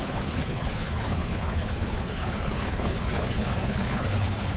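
City street noise: a steady low rumble of traffic.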